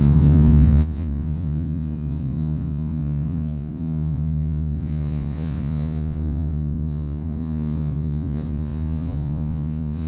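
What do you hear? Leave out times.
Wind buffeting the microphone over the sea washing against a concrete breakwater.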